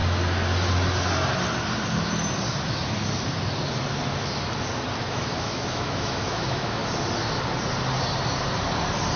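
Steady low motor hum over outdoor background noise, strongest in the first second and a half, then carrying on more faintly.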